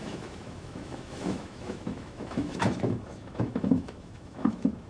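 Duvet and bedclothes rustling, with several soft thumps, as a person moves and sits up in bed; the sharpest knock comes about halfway through.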